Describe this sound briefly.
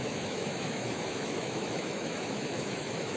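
Muddy storm floodwater rushing down a street, a steady loud rushing of fast, turbulent water.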